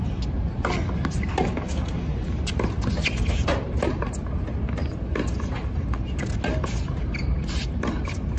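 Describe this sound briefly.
Tennis rally: racquets striking the ball back and forth.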